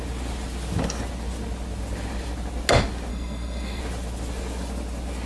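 A wooden wire soap cutter slicing a bar from a soap loaf, with a faint sound about half a second in and one sharp click about two and a half seconds in as the cut finishes.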